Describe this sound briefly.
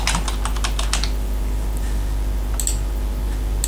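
Typing on a computer keyboard.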